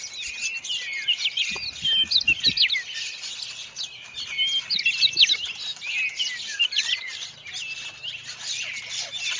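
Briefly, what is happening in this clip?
A chorus of small birds chirping and twittering, many short quick calls overlapping without pause, louder in patches.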